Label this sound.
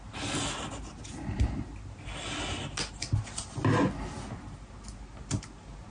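pencil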